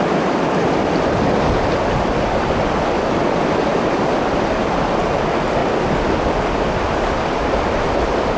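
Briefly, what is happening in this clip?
A river's current rushing steadily, an even noise of flowing water that holds unchanged throughout.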